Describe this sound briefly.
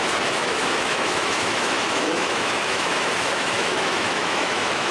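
Steady background hiss.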